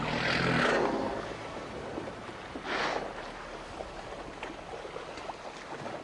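Wind and sea noise aboard a boat, with two loud whooshing rushes, one of about a second near the start and a shorter one about two and a half seconds in.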